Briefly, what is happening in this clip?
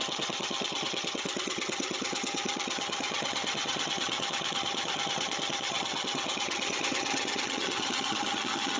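1979 Briggs & Stratton 5 hp single-cylinder flathead engine running.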